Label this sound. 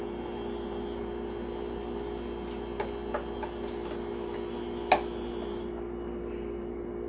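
toy sink faucet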